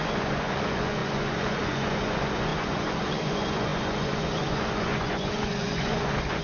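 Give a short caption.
3DR Solo quadcopter's electric motors and propellers, heard from the GoPro slung beneath it, holding a loud, steady multi-tone hum over a rushing hiss.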